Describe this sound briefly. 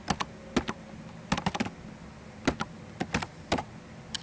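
Typing on a computer keyboard: irregular keystroke clicks, some in quick runs of several, as a string of numbers is entered.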